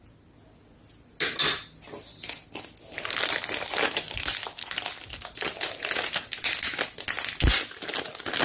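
Thin clear plastic packaging bag crinkling as it is handled around a small plastic toy piece. The crinkling starts after a brief quiet moment and grows dense, with one sharp knock about seven and a half seconds in.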